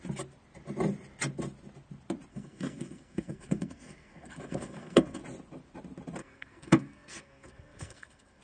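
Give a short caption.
Irregular clicks, knocks and rubbing from hands working at a car's fuel pump access hatch: the pump's plastic electrical connector being handled and the rubber hatch covers being pressed into place.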